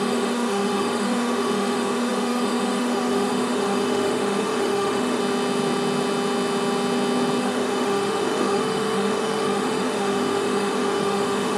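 A steady electrical hum made of several fixed tones over a faint hiss, unchanging throughout; no other sound stands out.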